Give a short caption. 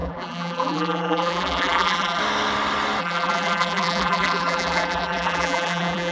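Jeep Cherokee's 4.0-litre straight-six revving hard under load while its tyres spin in snow.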